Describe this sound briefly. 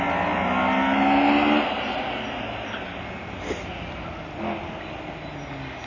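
Modified Group H slalom car's engine revving hard and dropping again over and over as it is driven through the cone course, its revs rising and falling with each gear change and turn.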